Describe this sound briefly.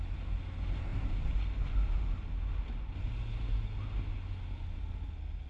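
Motorcycle on the road: the engine note dips and comes back up.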